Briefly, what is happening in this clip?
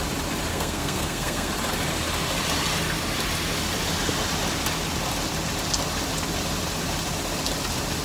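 Heavy rain falling steadily, an even hiss with occasional faint ticks.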